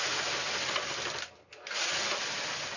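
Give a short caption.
Double-bed knitting machine carriage pushed back and forth across the needle beds, knitting rows.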